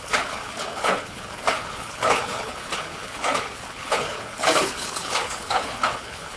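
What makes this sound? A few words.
footsteps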